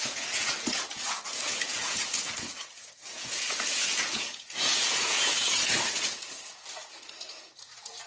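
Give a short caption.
Plastic packaging crinkling and rustling in irregular bursts as it is handled and pulled out of a cardboard box, with a few sharper snaps or knocks.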